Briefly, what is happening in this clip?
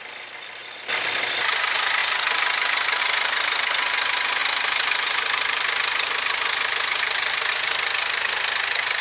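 McCormick B-275 tractor's diesel engine running with a steady clatter as it works with the plough.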